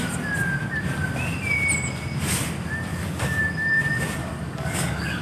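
Pet otter whining: a string of thin, high whistled squeaks, each about half a second and each at a slightly different pitch, with a few short rustles of a plastic raincoat being handled in between.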